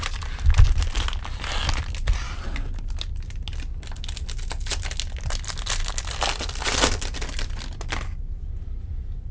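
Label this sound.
card pack wrapper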